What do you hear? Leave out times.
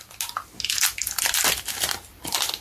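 A thin protective wrapper being peeled off and crumpled by hand around a new drone battery: irregular crinkling and crackling.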